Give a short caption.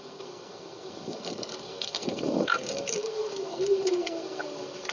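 Irregular light clicks and knocks of metal and plastic parts being handled and fitted while assembling a lawn mower's handle and control cables.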